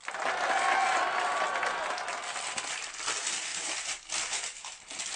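Hard plastic toy pieces clattering and a clear plastic wrapper crinkling as the toys are handled.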